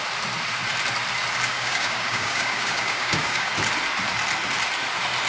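HO-scale model train running on the layout's track: a steady rolling rattle with a low hum and scattered light clicks.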